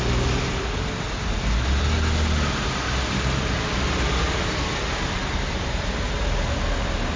Cl., Medellín, La Candelaria, Medellín, Antioquia, Colombia - Entre las lomas y Palmas
Se escucha el flujo de vehículos en hora pico entre la Loma el Encierro y San Julián que se dirijen hacia la avenida Las Palmas.